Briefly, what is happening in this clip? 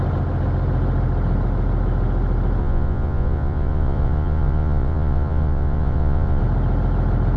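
Cummins 855 cubic-inch inline-six diesel of a 1950 Kenworth CD-521 idling, heard from inside the cab: a loud, steady low rumble whose note shifts a few times.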